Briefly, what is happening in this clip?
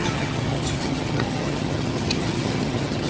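A hobby knife scraping and cutting through dried glue around a loudspeaker's dust cap, heard as a few short sharp clicks.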